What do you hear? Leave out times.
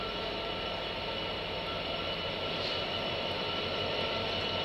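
Diesel freight locomotive crawling slowly into a station at the head of a ballast train, its engine running with steady high whining tones, growing gradually louder as it approaches.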